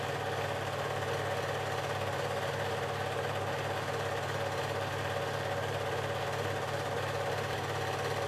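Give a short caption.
Super 8 film projector running: a steady mechanical whir and hum that does not change.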